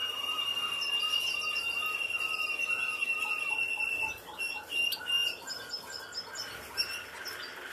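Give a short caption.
Caged European goldfinches calling: long, high, nearly steady trills run under repeated quick chirps and short higher calls.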